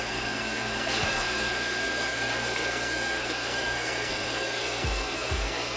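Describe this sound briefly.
Homemade miniature electric motor water pump running with a steady whine, its water stream splashing onto wet mud.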